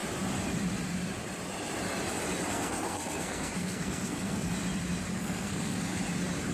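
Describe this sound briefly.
Freight train of double-stack container cars and autorack cars rolling past close by: a steady, loud rumble and clatter of steel wheels on the rails.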